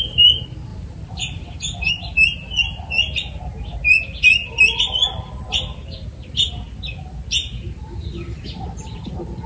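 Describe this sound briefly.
Guineafowl calling.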